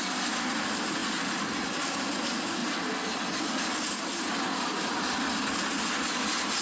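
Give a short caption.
Freight train's tank cars rolling past close by: a steady rumble of steel wheels on rail.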